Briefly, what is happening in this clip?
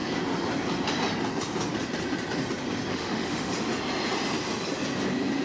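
Double-stack intermodal freight cars rolling past close by: a loud, steady rumble of steel wheels on rail.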